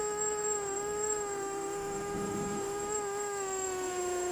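250-size FPV racing quadcopter's brushless motors and propellers whining in flight, heard from the onboard camera. Several pitches shift as the motors change speed, one dropping briefly about three and a half seconds in, with a steady high whistle above them.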